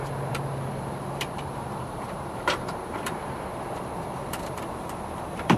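Light clicks and knocks of a fishfinder display unit and its mount being handled on a fiberglass boat dashboard, with one louder knock near the end. A steady low hum runs underneath and fades about two-thirds of the way through.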